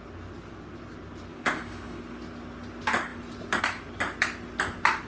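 Table tennis ball clicking off paddles and the table: a single hit a little under two seconds in, then a quick rally of about seven hits from about three seconds in.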